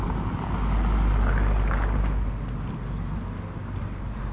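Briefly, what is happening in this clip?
A vehicle passing by.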